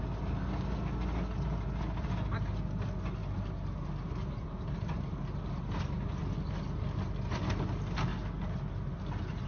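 Steady low rumble of a mototaxi's small engine and running gear, heard from inside the open cab while riding, with a few short knocks and rattles from the body in the second half.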